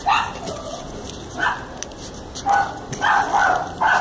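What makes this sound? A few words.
animal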